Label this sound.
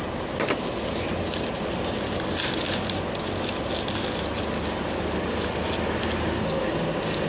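street ambience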